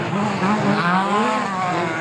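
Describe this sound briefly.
Several dirt-track race cars (open-wheel buggies and a saloon) running hard, their engines revving up and down as they accelerate, lift and change gear, several engine notes overlapping at once.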